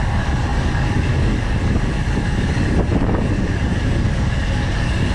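Steady wind rumble buffeting a bike-mounted camera's microphone, with road-bike tyres running on asphalt at descent speed.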